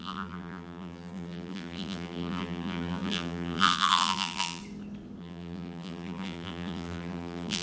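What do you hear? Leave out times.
Close-up wet eating sounds of snow crab legs in Cajun garlic-butter sauce: chewing, lip smacking and sucking meat from the shells, with sharp clicks of shell being cracked and pulled apart. A steady low hum runs underneath.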